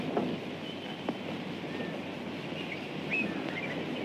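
Old film soundtrack ambience: a steady low hiss with a few short, high bird chirps scattered through it, and one or two faint clicks.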